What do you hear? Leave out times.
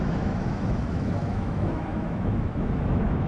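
Passenger train coach pulling out of a station and gathering pace, heard from the open coach door: a steady, loud rumble of wheels on rail with rushing air.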